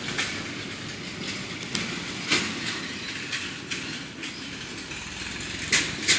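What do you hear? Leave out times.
Handling noise of a phone held by hand.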